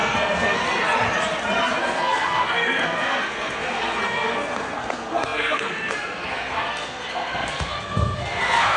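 Crowd chatter echoing in a gymnasium, many voices talking at once, with a few sharp knocks. The voices swell near the end.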